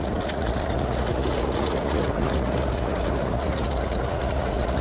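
Gravity kart's knobbly tyres rolling fast over loose slate gravel: a loud, steady crunching rumble.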